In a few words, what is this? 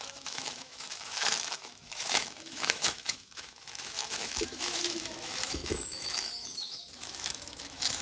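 plastic wrap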